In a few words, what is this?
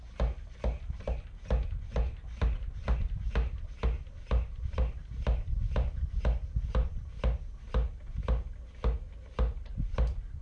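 bike pump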